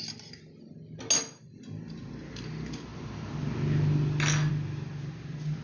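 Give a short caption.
Metal clicks and clinks of a brass doorknob lockset being handled and fitted together.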